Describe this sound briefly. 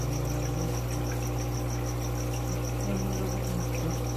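Steady low electrical hum of fish-room equipment, with a high, evenly pulsing trill running over it.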